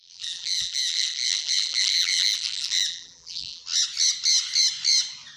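Birds chattering and squawking in a fast run of quick, high calls, with a short lull a little past three seconds in before the calls pick up again.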